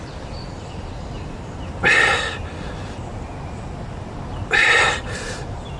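A man's heavy exhalations, twice about two and a half seconds apart, from straining with his full body weight to lever a knife tip buried in dry oak.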